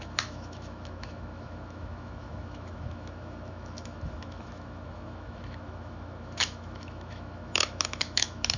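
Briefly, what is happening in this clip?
Hands handling a small paper-wrapped chocolate packet: scattered light clicks and ticks.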